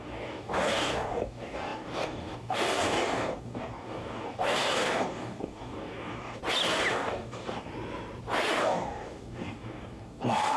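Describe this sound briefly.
A man breathing hard while doing push-ups.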